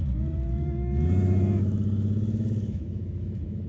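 Sand rail's engine revving as it pulls away, its pitch rising for about a second and a half. The sound drops off about three seconds in as the car moves off.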